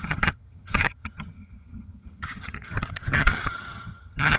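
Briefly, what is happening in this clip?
Gunshots in an indoor shooting range: about a dozen sharp cracks at irregular spacing, each with a short echo off the concrete walls.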